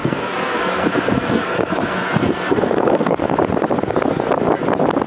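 Gusty wind buffeting the camera microphone, with rumbling and crackling knocks. The gusts grow louder about halfway through.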